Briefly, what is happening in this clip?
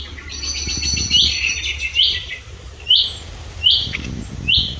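Food sizzling in a lidded frying pan.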